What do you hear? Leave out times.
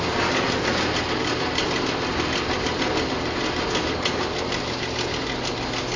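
Drill press running steadily, its number 7 twist bit drilling through quarter-inch steel angle iron.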